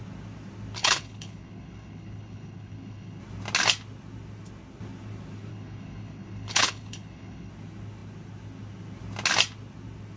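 Sharp clicks of a Walther PDP working in a T2G level 3 duty holster's retention, four in all, about three seconds apart. Several are followed by a fainter second click, and a steady low hum runs underneath.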